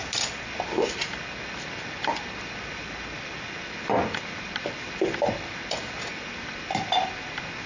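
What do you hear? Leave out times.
Laboratory calorimeter cups, a metal inner cup and plastic outer cups, being picked up, nested and set down on a table, with a lid fitted: irregular clinks and knocks.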